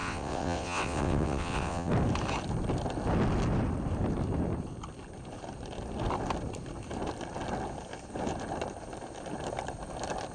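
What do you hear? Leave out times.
Loud, uneven rumbling noise on the microphone.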